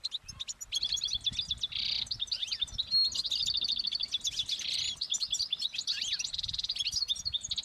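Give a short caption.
European goldfinch singing: long runs of rapid, twittering trills and chirps, broken by short pauses several times.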